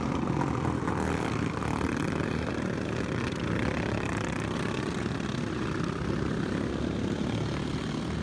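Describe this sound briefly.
Several racing lawn mower engines running hard around a dirt track. The sound swells and fades with pitch glides as the mowers pass.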